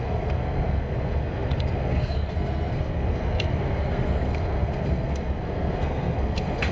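Steady low rumble of a KTX high-speed train running, heard inside the passenger cabin, with a few faint clicks.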